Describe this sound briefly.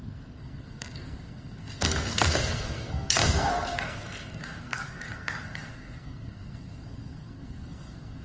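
Kendo bout: several sharp cracks of bamboo shinai striking armour.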